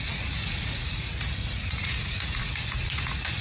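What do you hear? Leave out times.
Aerosol spray can of high-heat primer spraying a steady hiss onto a drum brake, laying on a heavier final coat.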